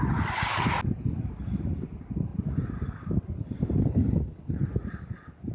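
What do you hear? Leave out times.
Outdoor roadside noise.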